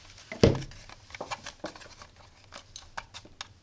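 Hands handling a hard plastic 3D-printed case and a drill battery pack: one knock about half a second in, then small scattered plastic clicks and taps as the cap of a panel-mount fuse holder is unscrewed to get at the blown fuse.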